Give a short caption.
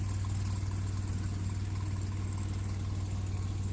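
DeLorean DMC-12's 2.8-litre PRV V6 idling steadily.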